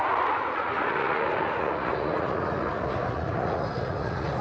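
Four F-16 Fighting Falcon fighter jets flying past in close formation: a broad, steady jet roar, loudest in the first second or so and easing slightly after.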